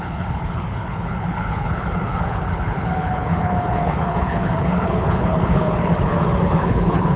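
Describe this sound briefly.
Three-section Eurotram approaching and slowing into a tram stop. Its electric drive gives a whine of several tones that fall steadily in pitch as it brakes, over a low rumble, and it grows louder as it nears.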